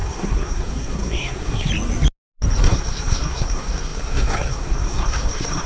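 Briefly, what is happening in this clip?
Insects trilling in one steady, high-pitched, fast-pulsing line over a low rumble.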